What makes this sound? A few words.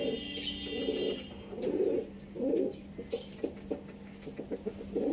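chicken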